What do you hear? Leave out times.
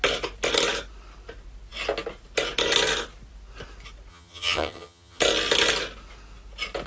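A cat pawing and tilting a stainless steel bowl on a wooden floor, metal scraping and clattering in a series of short, irregular bursts.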